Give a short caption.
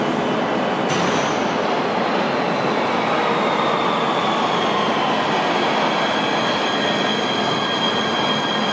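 Nuremberg U-Bahn train pulling into an underground station and braking.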